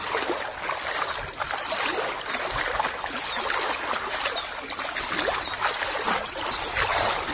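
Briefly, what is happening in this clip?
Floodwater splashing and sloshing in an uneven, continuous stream of small splashes as something moves slowly through it. There are a few low rumbles along the way.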